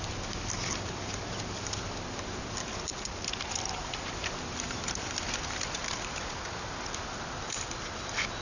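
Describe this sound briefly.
Scattered sharp crackles and snaps with light rustling from hands working among date palm fronds and the papery casing around a flower bunch.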